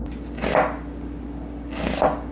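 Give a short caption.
Chef's knife slicing onion, carrot and cabbage on a cutting board.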